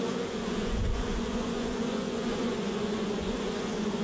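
Honey bees buzzing: a steady, even hum of many wings.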